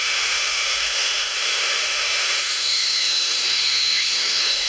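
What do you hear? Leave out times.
Angle grinder cutting through angle iron: a steady motor whine with a grinding hiss that sags in pitch in several stretches as the disc bites into the steel, and rises again as the load eases.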